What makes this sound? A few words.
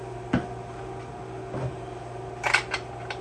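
hand tool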